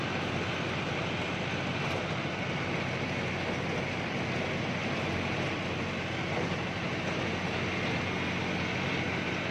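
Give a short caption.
John Deere 5075E tractor's three-cylinder diesel engine running steadily, heard from the driver's seat, with the rattle of a rotavator working the ground behind it.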